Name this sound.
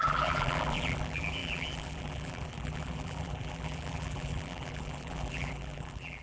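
wild turkey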